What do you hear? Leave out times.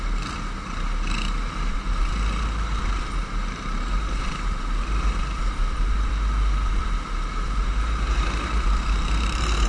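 Onboard sound of a Prokart racing kart's twin four-stroke engines running in a pack.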